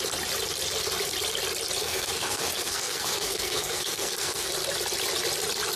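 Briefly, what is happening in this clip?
Water trickling and splashing steadily from the tiered spouts of a Henri Studio Aspire cast stone fountain into its basin.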